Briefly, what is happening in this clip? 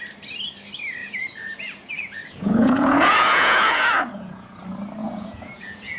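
Birds chirping with short, repeated whistles.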